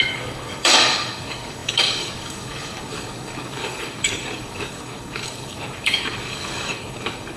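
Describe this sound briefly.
Forks and knives clinking and scraping on plates as pieces of fried chicken are cut: several sharp clinks.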